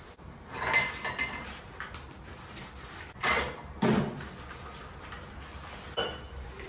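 Glass storage jars being handled and washed by rubber-gloved hands at a stainless steel sink: scattered rubs and clinks of glass, with one sharp knock about halfway through as something is set down hard.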